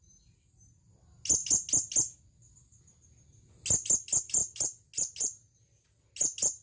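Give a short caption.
Male blue-crowned hanging parrot (serindit) calling: shrill, very high-pitched chirps.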